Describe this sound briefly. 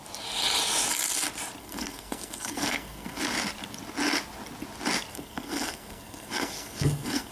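A person biting into and chewing a big mouthful of crunchy Lucky Charms Honey Clovers cereal in milk.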